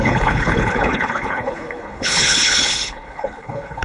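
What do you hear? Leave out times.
Scuba diver breathing through an open-circuit regulator underwater: a short hissing inhalation.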